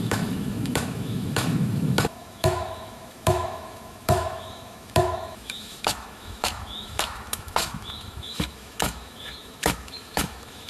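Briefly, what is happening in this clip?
Knife blade chopping into a small wooden pole laid on a tree stump.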